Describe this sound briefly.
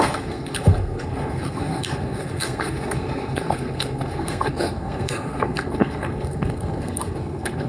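Close-up chewing of a mouthful of fried egg.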